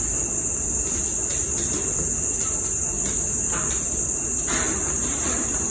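Crickets trilling steadily in a high continuous drone, with a few faint soft knocks scattered through it.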